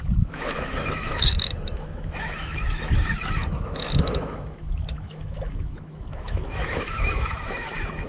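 Shimano Saragosa SW10000 spinning reel being cranked during a retrieve, its gears whirring in spells of about two seconds with short pauses between.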